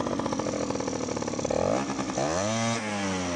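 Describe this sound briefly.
Honda Dio 50 cc two-stroke scooter engine running with its air filter off.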